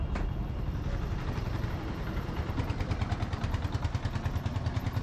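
An engine running close by with an even pulsing beat, the beat growing clearer in the second half.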